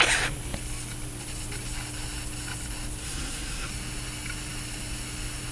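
Steady faint room tone with a low hum and hiss, broken by a short rustle less than half a second in.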